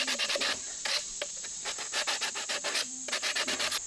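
Sandpaper rubbed back and forth on the freshly cut end of a PVC pipe to clean it up, in quick, even scraping strokes. The strokes pause briefly after about a second and stop near the end.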